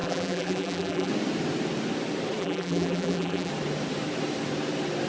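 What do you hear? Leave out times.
BRS 320 four-brush automatic carpet washing machine running, its brushes scrubbing a foam-covered carpet: a steady mechanical hum under a continuous scrubbing noise.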